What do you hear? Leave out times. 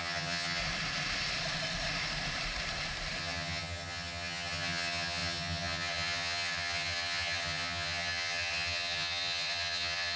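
Steady rush of airflow over the microphone of a camera carried on a paraglider in flight.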